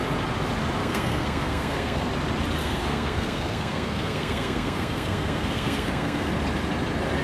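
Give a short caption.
Steady low rumble of a motor vehicle engine running.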